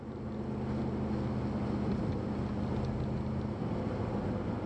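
The 1968 Corvette's 327 V8 running under way, heard from inside the cabin along with road and wind noise. It swells over the first second as the car pulls away, then holds a steady drone, and the engine's pitch changes nearly four seconds in.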